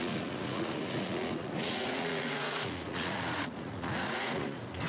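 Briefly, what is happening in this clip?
Supercharged engine of a 1950s Dodge mega truck revving hard as it churns through mud, its pitch climbing and falling several times.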